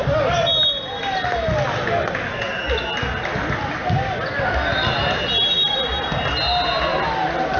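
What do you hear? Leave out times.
Indoor volleyball rally sounds in a large hall. The ball is struck and bounces with dull thuds, and sneakers squeak briefly and repeatedly on the court floor, under a steady din of players' and spectators' voices.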